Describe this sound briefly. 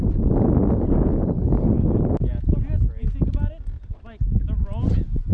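Steady wind noise on the microphone over choppy water around a small fishing boat.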